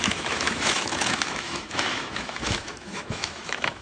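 Crumpled packing paper crinkling and rustling as hands open a cardboard box and push the paper aside, with sharp crackles throughout. Loudest in the first couple of seconds, then it dies down.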